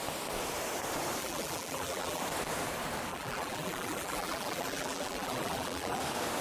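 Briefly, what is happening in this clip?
Steady sound of stream water flowing.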